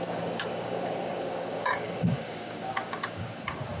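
Ratchet and socket clicking as the valve cover screws are loosened: scattered, irregular sharp clicks over a faint steady hum.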